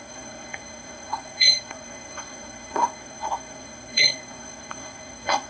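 DreamSky cube alarm clock giving a short, high beep twice, each time it is tipped onto another side to switch mode. Soft clicks and a knock from the plastic case being handled come in between, the sharpest near the end.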